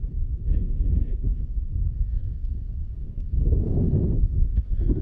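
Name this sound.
wind noise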